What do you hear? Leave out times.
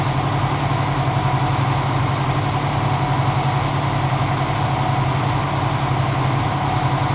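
Diesel engines of an HT400 twin pumping unit running steadily, a loud, even machine drone that holds unchanged.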